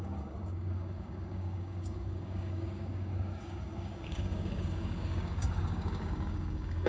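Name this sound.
traffic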